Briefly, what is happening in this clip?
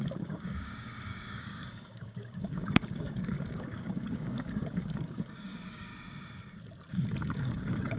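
Scuba diver breathing underwater through a regulator: a short hiss on each inhale.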